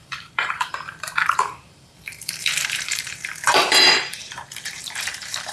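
A silicone spatula scrapes and clicks against a stainless steel mixing bowl. Then warm milk is poured from a glass jug into the bowl, splashing steadily onto the melted margarine and eggs, with a sharp ringing clink about three and a half seconds in.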